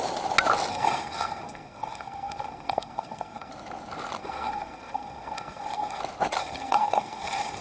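Rustling and scuffing of a player moving through brush and leaf litter, over a steady hum, with a sharp click about half a second in and two more close together near the end.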